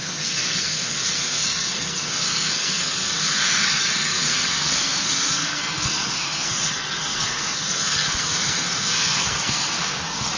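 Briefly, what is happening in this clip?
Marine One, a Sikorsky VH-3D Sea King helicopter, running on the ground with its main rotor turning.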